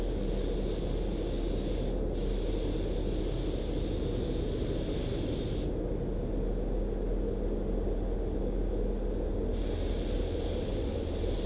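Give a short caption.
DeVilbiss GTi gravity-feed spray gun hissing as it sprays primer, cut off briefly when the trigger is let go.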